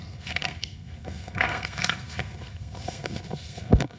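A picture-book page being turned by hand: the paper rustles and slides, then a sharp thump about four seconds in, and a softer one near the end.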